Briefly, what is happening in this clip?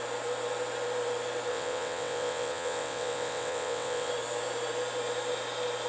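Electric CNC spindle driven by a Huanyang VFD spinning up toward 10,000 RPM.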